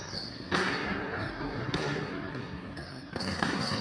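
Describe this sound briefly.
Indoor field hockey play on a wooden sports-hall floor: sharp knocks of sticks striking the ball.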